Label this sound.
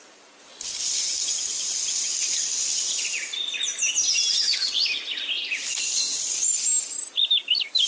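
birds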